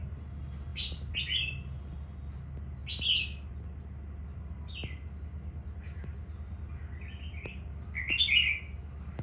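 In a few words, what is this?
bulbul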